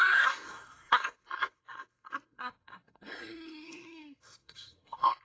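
Flarp noise putty squeezed in its cup giving a steady, raspy fart noise for about a second, starting near the two-thirds mark. Earlier a loud high squeal rises and falls, followed by short bursts of children's laughter.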